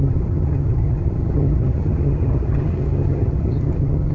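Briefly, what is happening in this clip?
A vehicle driving along a road.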